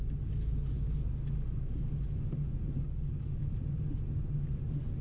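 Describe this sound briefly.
Steady low rumble inside the cabin of a BMW X4 M40i rolling slowly along a dirt forest trail: engine and tyres over uneven ground.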